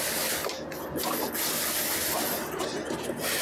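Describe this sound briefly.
Hands working the rubber drive belt off a snowmobile's secondary clutch: a few light clicks and rubbing sounds.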